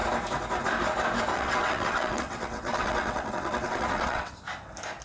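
Fingers rubbing a rub-on transfer sheet onto the side of a painted hat box: a steady scratchy rubbing that dies down about four seconds in, followed by a few light ticks.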